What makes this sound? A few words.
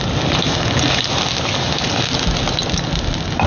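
frying food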